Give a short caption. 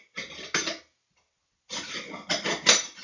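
Chrome cap of a Sloan Royal flush valve being screwed back on by hand: a series of short metallic scrapes and clinks as the threads turn.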